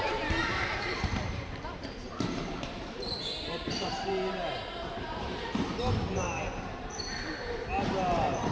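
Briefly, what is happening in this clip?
A basketball game in an echoing sports hall.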